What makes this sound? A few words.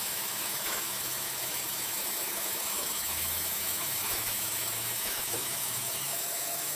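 band saw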